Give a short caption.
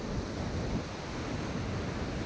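Ocean surf breaking and washing against a rocky point, with wind buffeting the microphone; a steady rushing noise.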